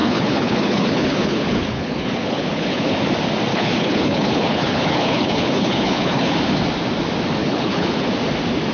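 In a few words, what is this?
ocean waves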